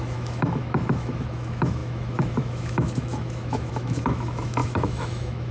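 Scattered, irregular light clicks of a T-handle hex key turning a socket head cap screw into a metal fixture plate, the key shifting and knocking in the screw head as it is turned, over a steady low hum.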